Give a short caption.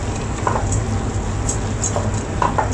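Wooden spatula stirring sticky, syrup-coated boondi and nuts in a nonstick wok: faint, irregular light clicks and scrapes of the spatula against the pan.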